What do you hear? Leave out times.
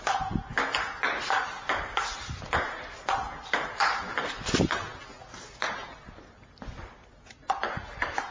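Table tennis rallying.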